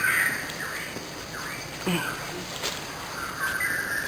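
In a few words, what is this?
bird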